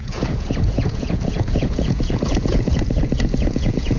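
Spinning reel being cranked fast while jigging: a rapid, even rattle of about eight to ten ticks a second that starts a moment in, over a low rumble of wind and boat.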